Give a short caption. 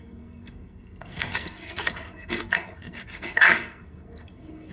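Kitchen knife slicing squid tubes into rings on a plastic cutting board.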